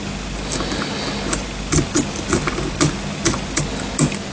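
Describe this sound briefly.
Lock pick and tension wrench working the pins of a six-pin Yale pin-tumbler cylinder: irregular small metallic clicks and ticks from the pick and the pins.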